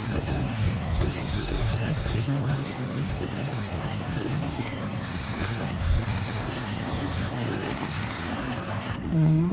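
Steady, high-pitched insect chorus droning at a constant pitch over a low outdoor rumble. A short low gliding sound comes near the end.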